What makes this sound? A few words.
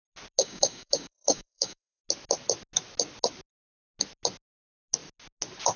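stylus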